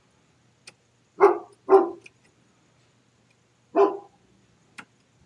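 Large shepherd dog barking behind the door: three short barks, two close together and one a couple of seconds later. Two faint clicks from the Lishi pick working in the doorknob lock.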